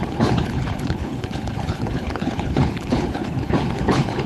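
Loaded freight flatcars rolling slowly past, their steel wheels clacking over the rails in a steady rhythm of about two knocks a second over a low rumble.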